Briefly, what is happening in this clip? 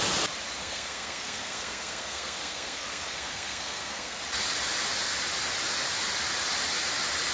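Waterfall and the rocky cascade below it: a steady rush of falling water. Its level changes suddenly a few times.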